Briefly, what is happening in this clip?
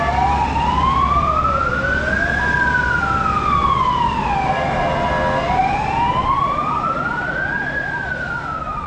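Several fire engine sirens sounding together over a steady low engine hum. Stepped two-tone patterns run throughout.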